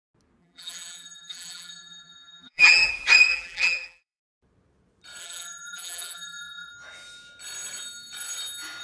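Mobile phone ringtone ringing in pulses, a couple to three a second. A loud burst of it comes about two and a half seconds in, with quieter stretches of the same ringing on either side and short silent gaps.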